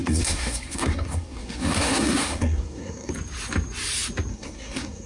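Handling noise from a plastic-wrapped solar panel and a twin-wall polycarbonate sheet. A few sharp knocks come in the first second or so, then a rustling swish about two seconds in and a shorter one about four seconds in.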